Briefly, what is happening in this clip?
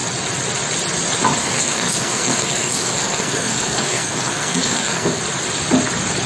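Chopped carrots and green beans sizzling steadily in oil in a kadai, stirred with a wooden spatula that knocks and scrapes against the pan now and then.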